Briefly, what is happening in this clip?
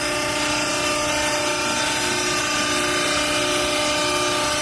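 Hydraulic power unit of a rag baling press humming steadily.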